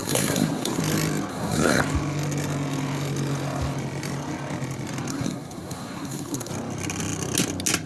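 Two Beyblade Burst tops, Valtryek and Spryzen, spinning on a plastic stadium floor with a steady low whirr; from about seven seconds in they clash in a quick run of sharp clicks.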